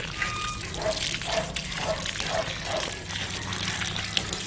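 Pumped water running out of the open end of a garden hose onto the soil, a steady trickle.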